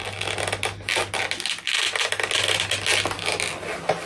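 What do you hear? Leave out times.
Hands handling a model train's plastic and cardboard packaging: irregular rustling, scraping and small clicks and taps, over a faint steady low hum.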